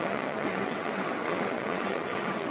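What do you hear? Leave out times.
Football stadium crowd: a steady din of many voices from the stands.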